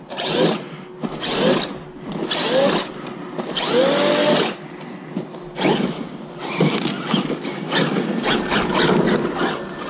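Traxxas Maxx electric RC monster truck's brushless motor whining in a string of short throttle bursts, roughly one a second, each rising in pitch, with one longer burst near the middle.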